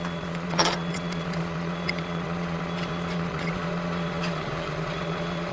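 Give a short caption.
Steel shims being handled and fitted into a bracket on an excavator quick-fit, giving light metallic clicks.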